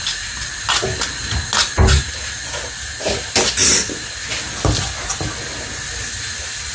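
Steel spoon pressing and scraping veggie burger mixture into metal heart-shaped cutlet moulds on a wooden board, with a few scattered light clicks and knocks of spoon on metal and wood.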